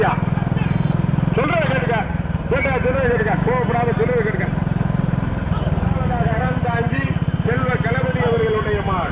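A pack of motorcycle engines running steadily, with men's high, loud shouts rising and falling over them again and again.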